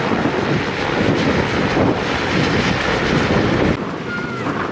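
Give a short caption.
Two helicopters flying past low, their engines and rotors making a heavy, steady noise mixed with wind on the microphone.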